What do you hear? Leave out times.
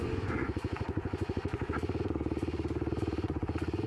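Kawasaki KLX300's single-cylinder four-stroke engine running on a trail ride. Its pitch steps up and down several times as the throttle and gears change.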